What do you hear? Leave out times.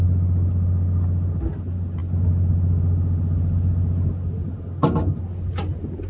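A fishing boat's engine running steadily with a low, even drone.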